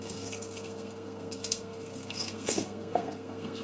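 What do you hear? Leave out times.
Steady hum of a Linea One boiler's pump, still running on to clear heat from the boiler after the heating has been switched off.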